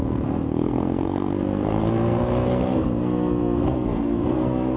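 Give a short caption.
A pit bike's small single-cylinder four-stroke engine is being ridden hard and heard up close. Its pitch climbs and drops again and again as it is run up through the gears and the throttle is rolled off and reopened.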